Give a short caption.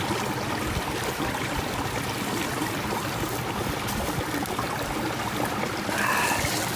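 Steady rushing of a mountain stream flowing over rocks.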